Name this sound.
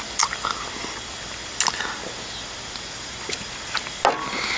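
cup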